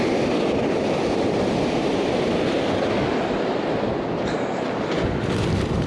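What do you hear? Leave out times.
Ocean surf breaking and washing up a sand beach in a steady rush, with wind buffeting the microphone.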